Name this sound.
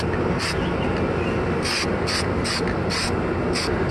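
spray can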